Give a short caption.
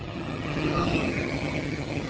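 S-Bahn electric multiple unit passing close by: a rumble of wheels on the rails and a whine from the traction motors that drops in pitch as the train goes past.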